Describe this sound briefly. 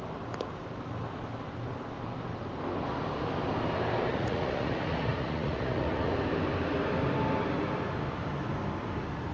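Twin General Electric GE90 turbofans of a Boeing 777-200ER at takeoff thrust during the takeoff roll.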